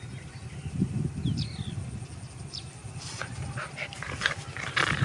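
Two young dogs play-fighting, with low growls and snuffling. Scuffling grows busier from a little after halfway.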